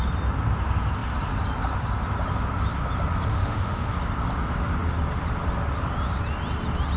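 Steady low outdoor rumble with an even hiss above it, with no single event standing out. Near the end a bird calls a few times in short rising-and-falling chirps, about two a second.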